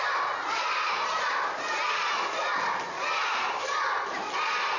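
A crowd of young children shouting and cheering, many voices at once, rising and falling in swells about once a second.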